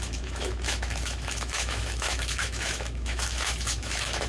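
Packaging crinkling and rustling as it is handled, in a run of short, irregular crackles.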